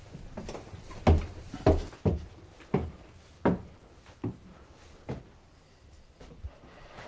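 Footsteps climbing a wooden staircase: about seven heavy treads, one every half second to a second, growing fainter toward the end.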